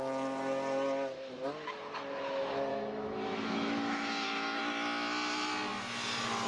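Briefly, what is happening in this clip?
Hillclimb race cars accelerating hard uphill one after another, among them a BMW E34 5 Series saloon and a widened VW Golf Mk2. The engines rev high and drop in pitch at each upshift, repeatedly through the passage.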